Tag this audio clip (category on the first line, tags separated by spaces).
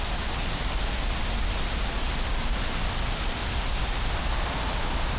Soundscapes > Nature
alice-holt-forest artistic-intervention Dendrophone phenological-recording sound-installation weather-data